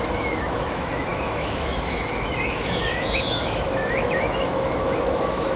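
Steady low rumble of outdoor background noise with a faint steady hum, and a run of quick, high bird chirps and twitters in the middle.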